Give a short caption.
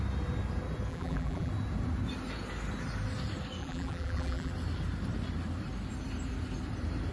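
Bulldozer's diesel engine running steadily under load.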